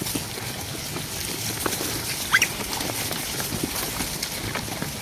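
A troop of rhesus macaques feeding on watermelon: a busy patter of small clicks and rustles from chewing and jostling. One monkey gives a short rising squeak about two seconds in.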